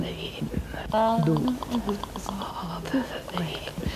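A woman's voice in futurist sound poetry for voice on magnetic tape: short pitched syllables and brief held tones, broken up by mouth clicks and breathy hisses, with no ordinary words.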